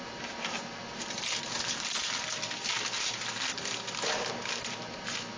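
Wrapper of a 2011 Topps Lineage baseball card pack crinkling as it is opened and handled, in irregular crackles mostly between about one and three and a half seconds in.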